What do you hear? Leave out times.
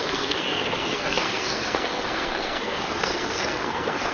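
Steady sound of running water like a stream, with faint bird chirps over it.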